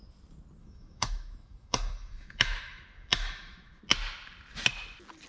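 Axe chopping deadwood on a chopping block: six sharp strikes about two-thirds of a second apart, starting about a second in, each with a short crack of splitting wood.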